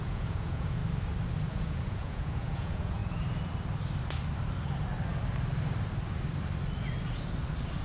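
Outdoor forest ambience: a steady low rumble with faint, scattered high chirps and one sharp click about halfway through.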